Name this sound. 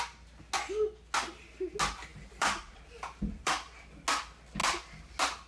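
smack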